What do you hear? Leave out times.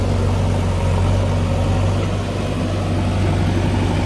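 Diesel engines of a JCB 3DX backhoe loader and a Swaraj 744 XT tractor running steadily, a low drone throughout.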